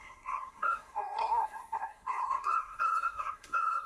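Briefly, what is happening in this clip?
A whistled tune of short stepping notes.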